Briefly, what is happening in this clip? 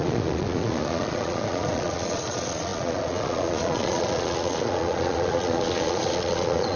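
Bullmer Premiumcut CNC cutting table running as it cuts a film-covered board, with a loud, steady mechanical drone from its vacuum hold-down and moving cutting head.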